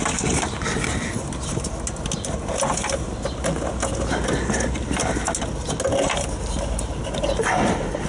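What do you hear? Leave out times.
Irregular light clicks, taps and rustles of a hand working around plastic parts and rubber hoses near the oil-filter housing in a VW Golf 7 engine bay.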